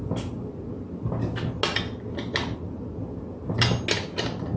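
Combination wrench turning and tightening the bar nuts on a chainsaw's clutch cover: a series of short metallic clicks and scrapes, the strongest near the end. This is the final firm tightening of the guide bar after the chain tension has been set.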